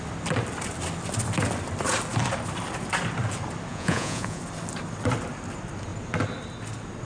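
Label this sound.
basketball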